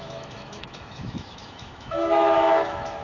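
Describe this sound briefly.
Amtrak Pacific Surfliner train's multi-note horn sounding a series of short and long blasts as it approaches.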